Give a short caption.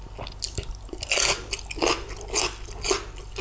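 A person chewing and crunching mouthfuls of spicy green papaya salad with raw leafy greens: a steady run of crisp crunches and chewing noises.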